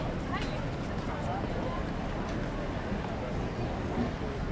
Wedding Bells, Notre-Dame de Québec Cathedral.
Zoom H4N Recorder. It is the parish church of the oldest parish in North America, and the first church in North America to be elevated to the rank of minor basilica by Pope Pius IX in 1874. It is designated a World Heritage church.
QC, Canada, July 2010